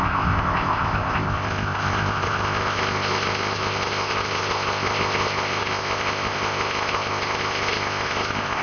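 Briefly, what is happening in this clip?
Ford 6.0L V8 turbo diesel idling steadily.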